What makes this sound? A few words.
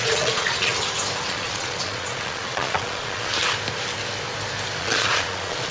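hand mixing batter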